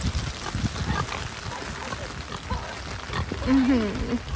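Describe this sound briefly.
Domestic pig grunting at close range.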